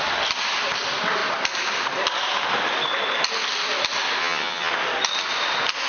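Table tennis ball clicking off hardbat (pimpled rubber, no sponge) bats and the table in a rally: sharp clicks a little over half a second apart, over steady background noise.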